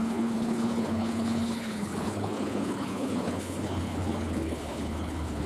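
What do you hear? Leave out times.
Heavy diesel trucks climbing under load and passing close: a steady low engine rumble.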